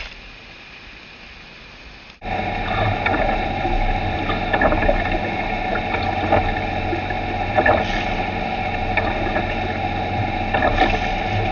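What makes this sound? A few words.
boat engine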